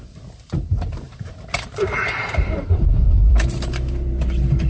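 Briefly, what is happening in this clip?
Ignition key of a Ford car clicking and jangling.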